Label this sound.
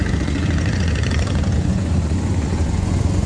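motorcycle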